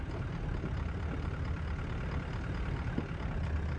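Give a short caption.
A four-wheel drive crawling down a loose, rocky hill track on engine braking. The engine and drivetrain make a steady low drone, with rough noise from the vehicle working over the rocks.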